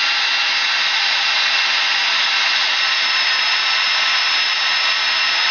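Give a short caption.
DeWalt 18V cordless portable bandsaw running steadily as its blade cuts through steel square tubing: a continuous motor whine with several steady tones.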